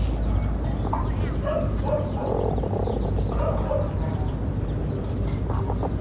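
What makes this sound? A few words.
chicken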